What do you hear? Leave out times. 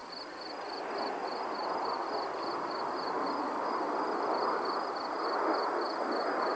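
Distant jet roar of the Blue Angels' F/A-18 Hornets flying in formation, a rushing noise that builds steadily louder.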